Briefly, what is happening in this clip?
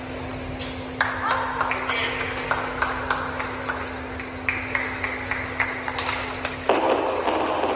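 Arena crowd clapping and cheering, with scattered voices, after the winning point of a badminton match. Many sharp claps run through it over a steady low hum.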